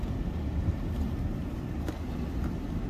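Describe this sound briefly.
Cars driving past: a steady low rumble.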